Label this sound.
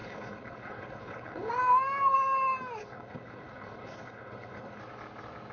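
cat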